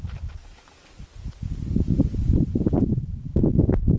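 Footsteps on a gravel road, with a short lull about a second in and sharper crunches near the end.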